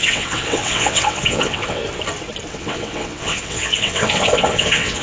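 Kitchen faucet running faintly over a skinned rabbit being rinsed by hand in a stainless-steel sink, with many small splashes and drips.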